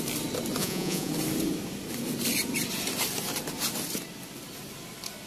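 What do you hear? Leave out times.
Cardboard shipping box being handled: its flaps are pulled open and rubbed, with a rough scraping rustle and a few sharp cardboard clicks.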